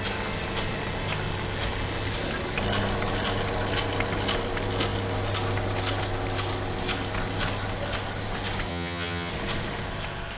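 Kinetic art machines running: a steady electric hum with sharp mechanical clicks and ticks, two or three a second, at uneven spacing.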